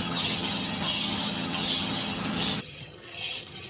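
Steady mechanical hum of a motor or engine, with a hiss above it that swells about twice a second. It cuts off abruptly about three seconds in, leaving a much quieter background.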